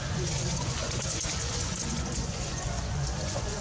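A bird calling softly and low in the background, with a few light clicks over it.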